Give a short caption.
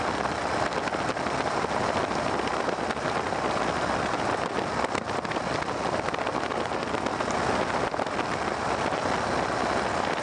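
Steady rush of wind and radial-engine noise in the open cockpit of a PT-13 Stearman biplane in flight, the airstream buffeting the microphone.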